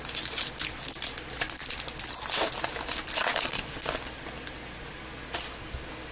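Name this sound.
foil wrapper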